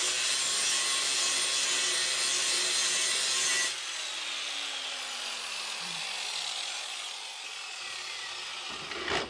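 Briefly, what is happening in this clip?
Angle grinder with a cut-off disc cutting through a rusted steel lawnmower blade beside its hub: a loud, steady grinding with a whining tone.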